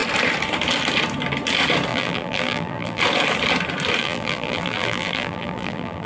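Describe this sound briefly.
Plastic instant-noodle packet crinkling in repeated rustling bursts as it is handled and opened, over a steady faint hum.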